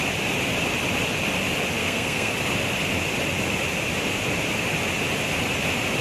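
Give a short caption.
Steady rushing of a small waterfall pouring into a rocky river pool.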